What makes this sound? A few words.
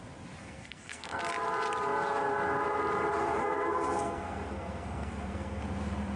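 train horn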